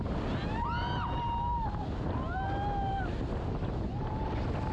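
Heavy wind buffeting the microphone and water rushing past a towed inflatable ride at speed. Riders yell three long, drawn-out shouts over the noise.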